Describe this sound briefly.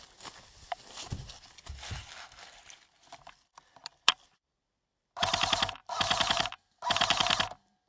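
Airsoft guns firing full-auto bursts of rapid shots.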